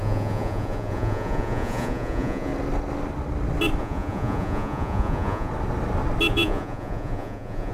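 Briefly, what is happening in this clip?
Royal Enfield Interceptor 650's parallel-twin engine running at riding speed under steady wind noise on the microphone, with a couple of short horn toots in the latter part.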